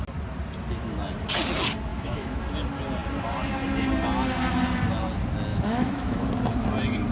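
Race-paddock background of voices and a car engine whose pitch climbs and falls in the middle, with one short, sharp rasping rip about one and a half seconds in.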